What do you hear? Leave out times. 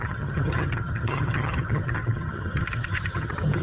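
Scuba regulator breathing heard underwater.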